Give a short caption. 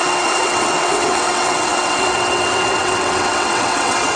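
CNC router spindle driving an overlong R4 ball-nose (radius) cutter through Styrodur extruded polystyrene foam at a 2500 mm/min feed. A steady high spindle whine sits over a cutting hiss.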